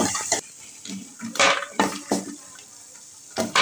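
Spatula scraping and knocking against a kadai as fried bori are stirred and scooped out of hot oil: a few sharp scrapes, the loudest about one and a half seconds in and near the end. The oil sizzles faintly at first.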